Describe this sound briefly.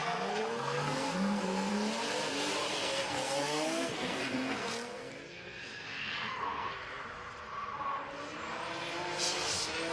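Drift cars sliding sideways under power: engines revving up and down against a constant screech of spinning, smoking tyres.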